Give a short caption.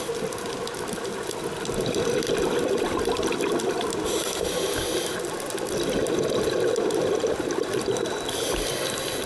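Scuba diver's regulator breathing, heard underwater: a hiss on each inhale alternating with a burst of exhaled bubbles.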